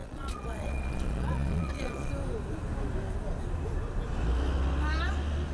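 Street ambience: a steady low traffic rumble that swells in the second half, with indistinct voices of people talking nearby.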